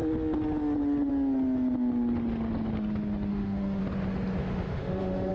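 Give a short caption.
2014 Kawasaki ZX-10R's inline-four engine heard onboard at speed over steady wind rush.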